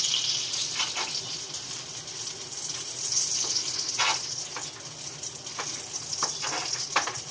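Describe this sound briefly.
Hot fat and juices sizzling in a metal roasting pan around a freshly roasted bird, the hiss fading gradually as the pan cools.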